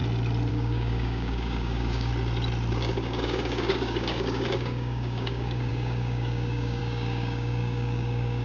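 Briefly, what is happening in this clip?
An engine running steadily at an even speed.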